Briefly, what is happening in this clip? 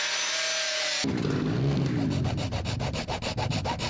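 Angle grinder running as its disc cuts into a plastic bumper grille, with a steady hiss and a slowly falling tone.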